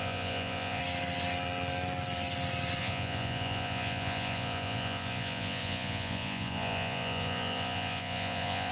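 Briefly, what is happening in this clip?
Backpack brush cutter's small petrol engine running at high speed as the cutting head sweeps through tall grass, a steady buzz.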